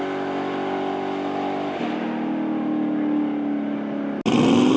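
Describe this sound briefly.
Loud drag race cars launching and accelerating down the strip, engine pitch climbing and falling as they run.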